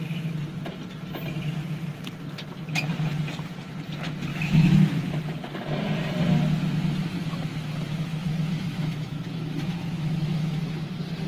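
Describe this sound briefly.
A lifted Jeep CJ's engine running steadily at low revs while rock crawling.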